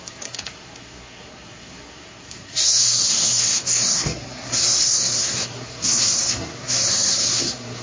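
Steam iron letting out about five hissing bursts of steam in quick succession, starting some two seconds in, as a suit jacket's hem is pressed. Two soft knocks of the iron against the table, one midway and one near the end.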